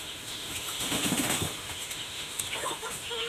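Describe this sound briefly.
Eating sounds: a man chewing and smacking his lips as he eats pancit, rice and chicken with his fingers, heard as a scatter of small clicks and smacks.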